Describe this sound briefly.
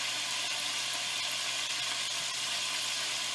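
Beef rouladen browning in hot oil in an enameled cast-iron Dutch oven: a steady sizzle with faint scattered crackles. The heat has just been turned up a little.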